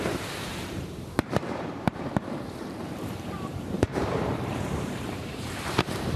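Aerial firework shells bursting: a series of sharp bangs at uneven intervals, four in the first two and a half seconds, then one about four seconds in and another about six seconds in.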